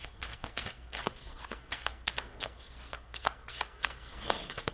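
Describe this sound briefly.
A tarot deck being shuffled in the hands: a quick, irregular run of short card clicks and slaps.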